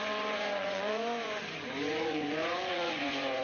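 Sport-bike engine held at high revs through a rear-tyre burnout, its pitch rising and dipping several times, with a hiss from the spinning tyre.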